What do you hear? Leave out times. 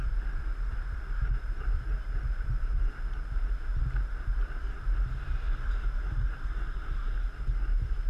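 Wind buffeting the microphone as the camera moves: an uneven low rumble, with a steady hiss above it.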